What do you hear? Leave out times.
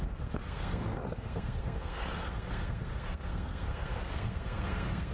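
Small motorcycle riding along at speed, its engine running under heavy wind rush on the microphone.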